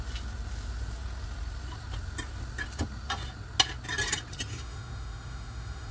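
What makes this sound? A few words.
utensil on pan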